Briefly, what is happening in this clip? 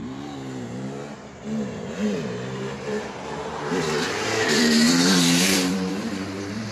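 Voskhod 3M-01 motorcycle's two-stroke single-cylinder engine revving, its pitch rising and falling.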